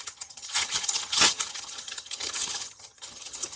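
Clear plastic bag around a trading-card magazine crinkling as it is handled, with a louder crackle about a second in.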